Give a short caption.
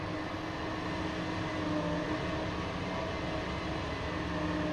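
Cat 6020B hydraulic mining shovel's V16 diesel engine running steadily as the machine works, a continuous drone with a steady hum in it.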